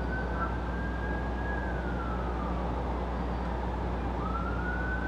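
Emergency-vehicle siren wailing faintly: the pitch rises, holds, falls away about one and a half to two and a half seconds in, then rises again near the end, over a steady low hum.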